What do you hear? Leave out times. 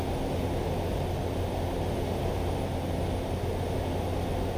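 Cockpit noise of a Cessna 208 Caravan in flight: its Pratt & Whitney PT6A turboprop and propeller running steadily, a loud, even low drone with a steady hum above it.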